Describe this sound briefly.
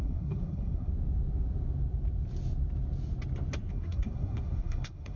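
Car moving at low speed, a steady low rumble of engine and tyres.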